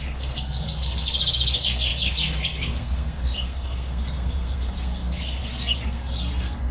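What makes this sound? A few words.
bird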